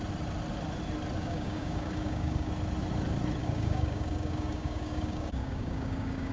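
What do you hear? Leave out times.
Car engine idling steadily.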